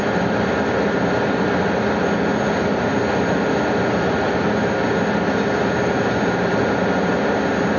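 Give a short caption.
Steady, loud drone of a ship's engine room machinery running.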